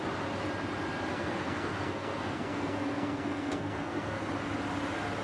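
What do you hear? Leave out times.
Caterpillar hydraulic mining excavator's diesel engine running steadily under load while it digs and loads sand, a constant dense machine noise with a faint low hum.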